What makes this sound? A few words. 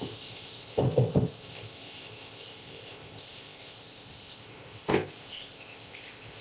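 water tap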